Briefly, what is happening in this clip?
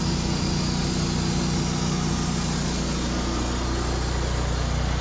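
Portable sawmill running, its engine going steadily while the blade cuts through a log.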